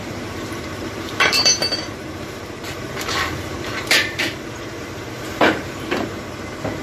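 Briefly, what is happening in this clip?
Metal clanks and knocks from a Toyota Harrier automatic transmission being handled and turned over during teardown: a handful of sharp strikes.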